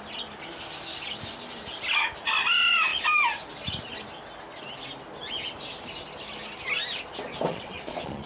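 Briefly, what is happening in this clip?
Many caged pet birds, budgerigars among them, chirping and chattering together.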